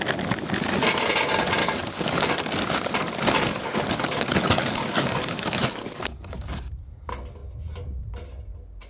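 Lumps of charcoal clattering and crunching as they are tipped into a metal container, dense for about six seconds, then a few scattered clicks as they settle.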